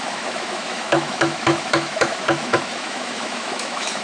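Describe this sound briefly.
Forest stream running steadily, with sharp, hollow knocks of bamboo being struck and chopped with a machete.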